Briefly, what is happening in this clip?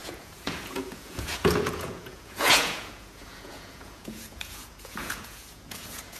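Irregular rustling and scuffing as gloved hands wipe wet grain-enhancer solution over the weathered wooden bench.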